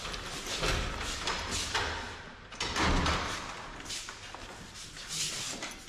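A wooden room door being opened, with footsteps and handling noise in a series of short scuffs and knocks, the loudest about two and a half seconds in.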